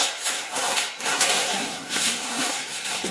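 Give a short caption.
Rough, repeated scraping strokes, a rubbing or rasping sound of something being worked by hand.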